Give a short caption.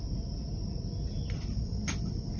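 Steady high-pitched chorus of insects, with a few sharp metallic clicks from the wire-mesh cage trap and its bolts and nuts being handled.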